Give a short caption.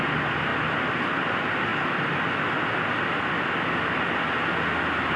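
Heavy rain pouring onto a wet road, a steady dense hiss.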